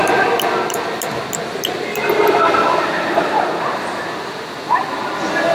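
A few scattered hand claps, about three a second for the first two seconds, then the low hum of a sports hall with faint distant voices.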